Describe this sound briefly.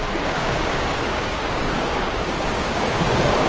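Ocean surf washing in.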